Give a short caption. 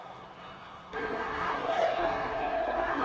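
Ferrari 599XX Evo's V12 engine revving hard and dropping back again and again.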